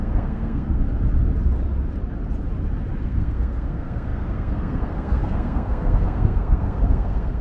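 Steady city traffic noise: a low, even rumble of road vehicles with no single event standing out.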